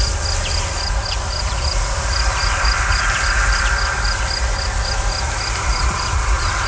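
An insect chirping in a steady high-pitched rhythm, about four pulses a second, like a cricket or bush-cricket in dry summer grass, over a low steady rumble of outdoor background.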